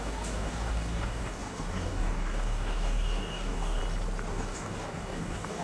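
Kerala fish curry bubbling at a rolling boil in a black clay chatti: a dense crackle of bursting bubbles over a low rumble. The curry is being boiled on until its oil rises to the top.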